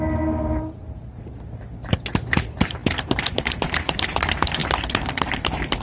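A marching band holds a final sustained chord that cuts off about half a second in. About one and a half seconds in, the audience in the stands breaks into clapping.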